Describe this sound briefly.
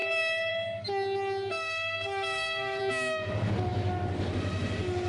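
The multi-tone air horn of diesel-electric locomotive 64-0920-0, rebuilt with a GM/EMD engine, sounds a rapid series of short blasts on changing notes.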